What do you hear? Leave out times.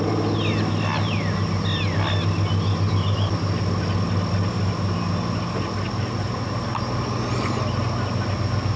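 Outdoor lakeside ambience: birds calling with short falling whistles scattered throughout, over a steady high-pitched whine and a faint low hum.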